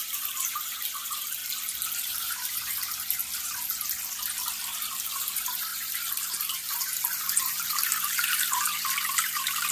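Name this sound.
pond water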